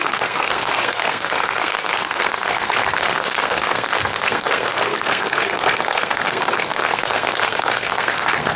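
A crowd applauding, many hands clapping steadily and densely throughout.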